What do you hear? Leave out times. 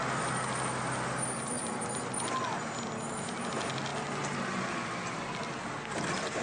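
Cab noise of a 2002 MAN 12.223 bus on the move.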